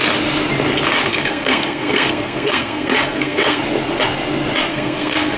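Crunchy chewing of a tofu nugget breaded in crushed corn flakes: faint crackly crunches, about two a second.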